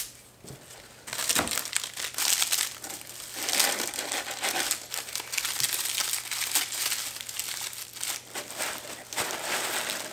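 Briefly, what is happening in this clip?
Paper packing material rustling and crinkling as it is handled: kraft honeycomb wrapping paper and crinkle-cut paper shred being worked into a shipping box. It comes in irregular bursts.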